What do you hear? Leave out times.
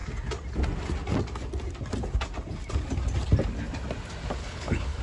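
Puppies' paws and claws tapping and pattering irregularly on wooden deck boards, over a low steady rumble.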